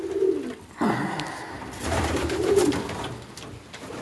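Domestic pigeons cooing in a small loft: a few low, drawn-out coos one after another, fading toward the end.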